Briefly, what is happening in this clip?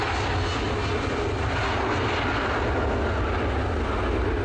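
Boeing 757's jet engines at takeoff power as the airliner accelerates down the runway.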